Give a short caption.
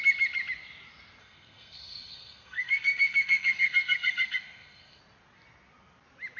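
Songbirds singing: a string of short, clear rising whistles and quick trilled phrases.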